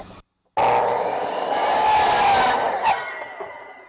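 Hitachi C10FCE miter saw running through a 45-degree cut in a piece of door trim. It starts suddenly about a second in and dies away after about three seconds.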